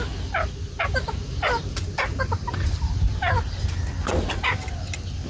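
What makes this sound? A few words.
chicken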